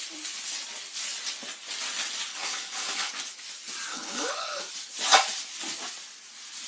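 Plastic wrapping crinkling and rustling as a parcel is unwrapped, with one sharp, loud crackle about four and a half seconds in. Just before it there is a short rising-and-falling vocal sound.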